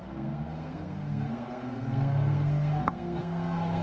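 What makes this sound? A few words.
stepper motor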